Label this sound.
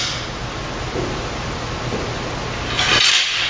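handled objects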